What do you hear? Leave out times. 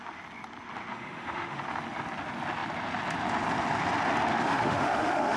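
A car driving toward the listener, its rushing engine and tyre noise growing steadily louder as it comes closer.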